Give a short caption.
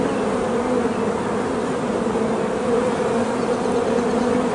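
Honeybee colony buzzing steadily from an open hive.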